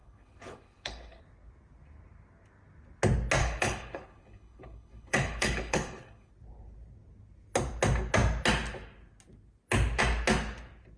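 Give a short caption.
A wooden mallet striking a wide chisel, chopping out the waste of a halving joint in timber.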